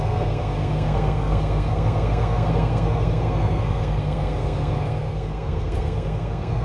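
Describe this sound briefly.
Diesel engine of a service bus heard from inside the passenger saloon.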